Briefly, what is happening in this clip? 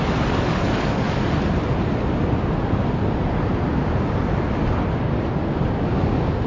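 Heavy ocean surf breaking and washing up the beach in a steady, unbroken rush of water.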